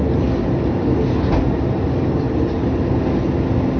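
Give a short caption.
Steady low hum and rumble of background noise, with a few faint clicks.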